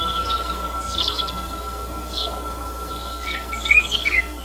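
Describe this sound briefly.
Closing bars of a lyrical dance track.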